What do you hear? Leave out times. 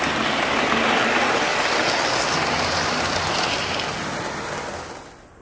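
O-scale model train running past on three-rail track, its wheels and motor giving a steady rolling rumble and hiss that swells as it comes close.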